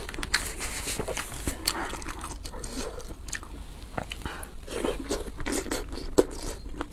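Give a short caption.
Close-miked eating sounds: wet chewing and mouth clicks from a mouthful of noodle soup.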